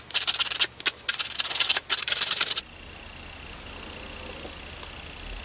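Small piece of sandpaper rubbed in quick, scratchy strokes against the end of a small white stick, roughing up its edges. The rubbing stops about two and a half seconds in.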